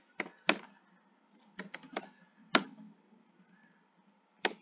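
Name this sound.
keyboard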